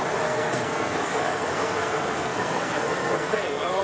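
Leblond Model NI heavy-duty engine lathe running under power, a steady mechanical hum with a faint steady tone from its gearing. A man's voice starts near the end.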